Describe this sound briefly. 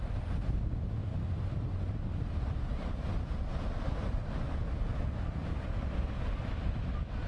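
Wind blowing across the camera microphone, a steady low rumble, over the constant wash of breaking ocean surf.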